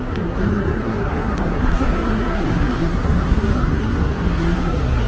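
Motor vehicle traffic close by on a street: a steady low rumble of engine and tyres that swells about half a second in and holds, with a few faint clicks.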